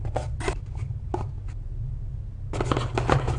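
Cardboard box and plastic speed cubes being handled: a sharp tap as the box lid is opened, a few light clicks, then a short patch of soft rustling and plastic clatter about two and a half seconds in as a pair of glued-together 3x3 cubes is lifted out of the box.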